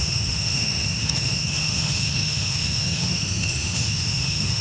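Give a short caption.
Steady chorus of insects in the forest: an unbroken high-pitched drone on several pitches, over a low rumble.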